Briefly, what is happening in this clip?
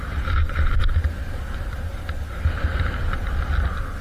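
Ogso Spencer 110 mm freeride skis hissing through powder snow, the swish swelling and fading with each turn, over heavy wind rumble on the camera microphone.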